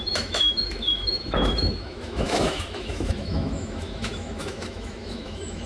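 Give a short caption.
Hard objects knocking and clinking as they are handled.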